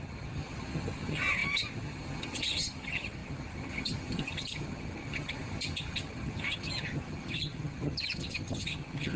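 Budgerigar chattering: a run of short, irregular high chirps and warbles, with a brief cluster of louder chirps about a second in.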